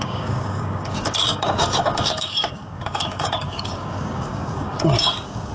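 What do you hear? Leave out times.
Scattered clusters of metal clicks and clinks from a Torx T27 driver working the cylinder base bolts of a chainsaw engine. The bolts are already tight and are being checked again.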